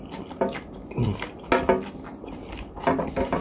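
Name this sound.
spoon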